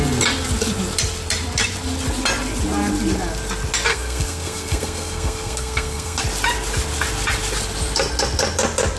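Metal spoon scraping and clinking against a stainless steel frying pan as fried potato wedges are stirred in sauce, over a steady sizzle. The clinks come in a quick run near the end.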